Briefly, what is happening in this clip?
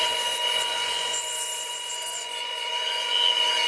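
Bandsaw running with a steady whine, its blade cutting curves through a thick plywood board.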